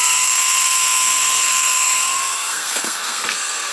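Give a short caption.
Metabo plunge track saw running on its guide rail, crosscutting a plywood sheet with its dust extractor drawing through the hose.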